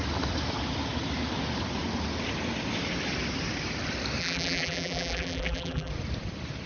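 Wind buffeting the microphone in a steady low rumble over outdoor road ambience, with a brief rise in hiss about halfway through.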